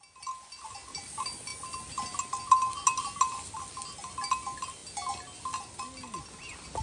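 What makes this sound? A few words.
livestock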